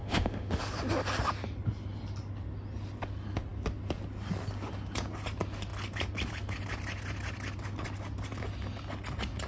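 A kitten scrabbling on a bedsheet and batting at a plastic cable tie: fabric rustling, with many small scratches and clicks from claws and the tie.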